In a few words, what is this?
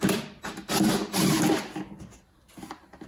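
drill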